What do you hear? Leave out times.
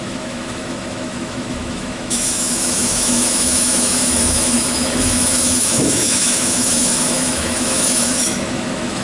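Belt grinder running at low speed with a steady motor hum, while a hardened steel knife blade is pressed to its worn abrasive belt in three grinding passes, each a loud hiss.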